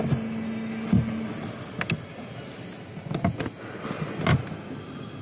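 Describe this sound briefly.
Scattered plastic clicks and knocks as hands grip and work the clips of a Mitsubishi Xpander's front AC blower motor housing.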